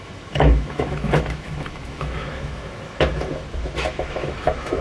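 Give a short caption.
Knocks and clicks of fly-tying tools and materials being handled and set down at the tying bench.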